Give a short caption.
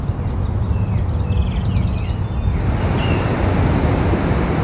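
Small songbirds chirping and singing against a steady low background rumble.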